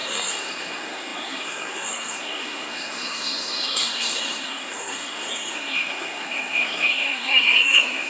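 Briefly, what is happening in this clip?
Peyaju, lentil and onion fritters, deep-frying in hot oil: a steady sizzle and bubbling with many short, high chirps over it. There are louder spells as a spatula turns the fritters.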